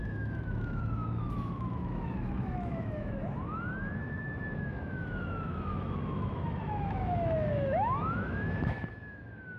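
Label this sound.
siren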